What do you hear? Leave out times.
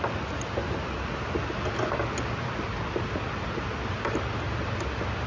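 Sharp metallic clicks of a small wrench on the carburetor float-bowl bolt of a Honda Harmony 215 mower, about half a dozen spread irregularly over a steady hiss. The bolt is being tightened because it had worked loose and let fuel leak out of the bowl.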